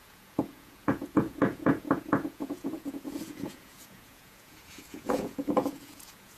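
Lumps of dry white edible clay knocking against each other and the hard tabletop as they are handled and set down. A single knock comes first, then a quick run of knocks that grows fainter and faster as a piece settles, and a second short clatter near the end.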